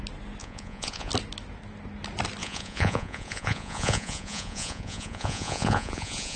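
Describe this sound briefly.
Plastic wrapping crinkling and cardboard rustling as hands rummage through a set-top box's packaging, with irregular clicks and knocks from the cables and parts being handled.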